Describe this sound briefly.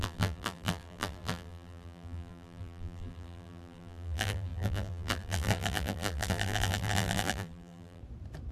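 1925 Remington Model 2 portable typewriter being typed on.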